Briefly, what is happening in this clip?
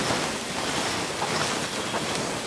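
Steady hiss of recording noise, with faint footsteps and rustles over it.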